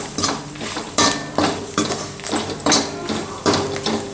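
Metal spatula scraping and knocking around an aluminium kadhai while stirring frying green chillies and garlic, about two strokes a second. Only a faint sizzle is left under the scraping: the water has cooked out of the chillies, the sign that they are done.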